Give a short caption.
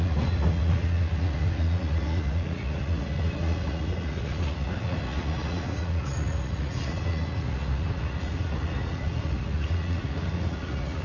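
Long CSX intermodal freight train rolling slowly past.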